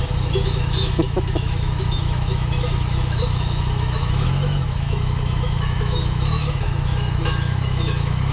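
The Yamaha Tracer 900's three-cylinder engine runs steadily under way, with cowbells on grazing cattle ringing over it.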